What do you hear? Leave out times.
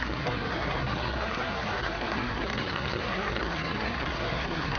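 BMW F800ST motorcycle riding at road speed, heard through a camera mounted low on the bike: a loud, steady rush of wind and road noise over the microphone, with the 798 cc parallel-twin engine running underneath.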